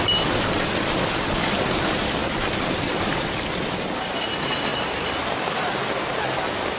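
Heavy rain falling steadily, an even hiss of rain. A brief faint high ring sounds twice, near the start and about four and a half seconds in.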